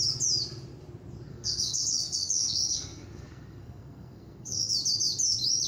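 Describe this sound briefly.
Caged white-eye (chim khuyên) singing.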